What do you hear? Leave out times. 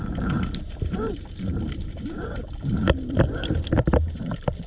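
Water sounds recorded underwater: gurgling and sloshing.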